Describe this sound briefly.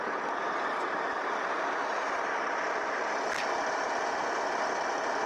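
Caterpillar D8T bulldozer's C15 ACERT diesel engine running steadily while the dozer works.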